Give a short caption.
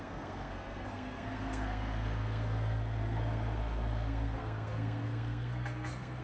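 Street traffic.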